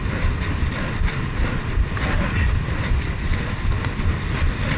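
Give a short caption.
Wind buffeting the microphone of a chest-mounted GoPro HD2 as a bicycle is ridden fast along a paved cycle path: a steady low rumble that gusts unevenly, with the bike's rolling noise underneath.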